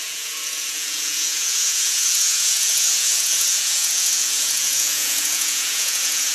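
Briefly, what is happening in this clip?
N-gauge model train, a Greenmax Keio 8000 series set, running past on plastic track.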